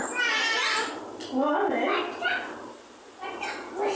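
Small children's voices, short calls and squeals as they play, with a single sharp knock about two seconds in.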